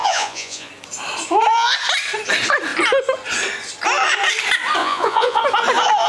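Baby laughing in runs of high-pitched giggles with falling pitch, pausing briefly about half a second in before laughing again.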